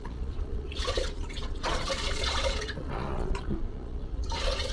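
Water trickling and dripping in a few short spells.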